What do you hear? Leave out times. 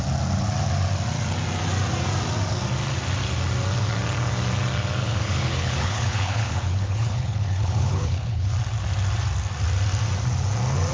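Engines of several demolition-derby pickup trucks running loudly together, revving up and down as they drive around.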